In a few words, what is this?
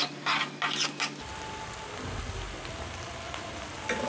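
frying pan stirring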